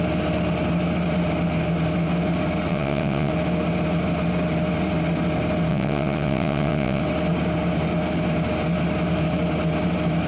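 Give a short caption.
Cessna 172SP's four-cylinder Lycoming engine and propeller droning steadily in flight, heard inside the cabin.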